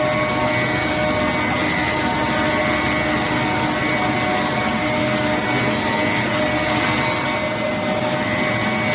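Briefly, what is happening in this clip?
Plastic film recycling pelletizing line running: the shredder-compactor and extruder make a steady machine noise with several steady whining motor tones.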